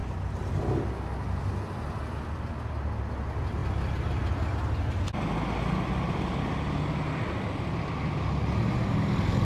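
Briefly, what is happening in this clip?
Classic cars driving off one after another at low speed. Their engines run and rev up and down as each car pulls away past the listener.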